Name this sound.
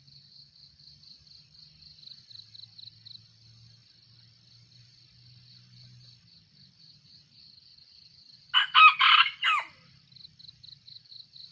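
rooster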